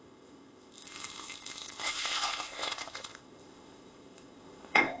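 Water poured from a glass pitcher into a stainless steel saucepan of shredded coconut, splashing for about two and a half seconds. A few sharp clicks follow near the end.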